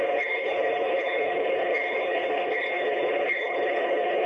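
Model diesel locomotive's onboard sound system, an abbreviated Legacy RailSounds set, playing a steady diesel idle through its small speaker while a bell rings about once every 0.8 s.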